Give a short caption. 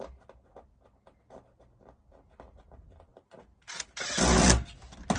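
Cordless DeWalt impact driver driving screws up into plywood, in bursts.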